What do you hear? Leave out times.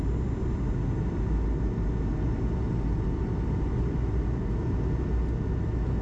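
Steady cabin noise of an Airbus A220-300 in flight, heard from a seat inside the cabin: a deep, even rush of airflow and its Pratt & Whitney PW1500G geared turbofans, with a few faint, steady whining tones above it.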